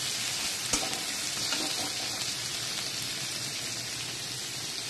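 Chopped onion, capsicum and green chilli sizzling steadily as they shallow-fry in hot oil and ghee in a steel kadhai, stirred with a steel spatula that taps the pan once about a second in.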